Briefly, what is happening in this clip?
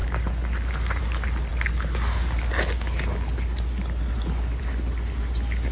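Cats chewing and biting scraps of food, a scatter of faint, quick wet clicks and crunches, over a steady low hum.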